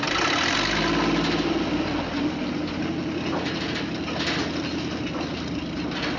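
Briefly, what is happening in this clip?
Remote-control toy bulldozer running as it crawls through dry leaf litter, with a steady engine-like drone.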